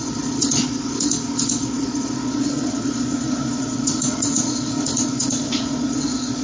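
Scattered short clicks of computer keys and mouse buttons: a few about half a second in, then a quicker run of clicks between about three and a half and five and a half seconds in, over a steady low hum.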